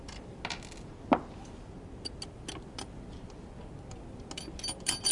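Light metallic clicks and taps from hands loosening and handling the connecting-rod fasteners of a Honda RA100E V10 Formula 1 engine. There is one louder metal knock with a short ring about a second in, and a quick cluster of bright metal clinks near the end.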